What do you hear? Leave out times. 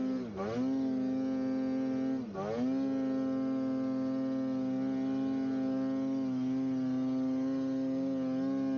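Polaris Khaos 9R snowmobile's two-stroke twin engine running at steady high revs.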